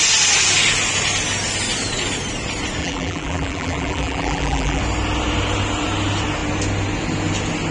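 A handheld power tool whirring loudly with a hissing rush that fades over the first second, its whine falling in pitch as it winds down. A steady low mechanical hum carries on underneath.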